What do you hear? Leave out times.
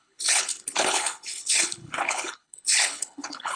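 Muddy water being bailed out of a shallow pool with a small plastic bucket.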